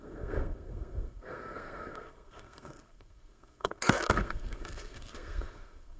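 A motorcycle ridden slowly, its engine a low rumble under uneven wind rush on the microphone. The loudest, a sharp gust of rushing air, comes about three and a half seconds in.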